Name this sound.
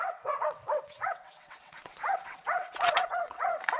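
dogs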